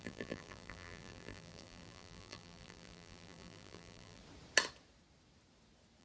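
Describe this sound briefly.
Flour being sifted through a fine-mesh metal sieve, which is shaken and tapped.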